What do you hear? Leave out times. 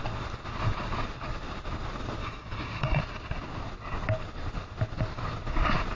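Shallow, fast stream running, with a few sharp clicks and knocks from handling the reel and a wooden landing net while a small fish is netted.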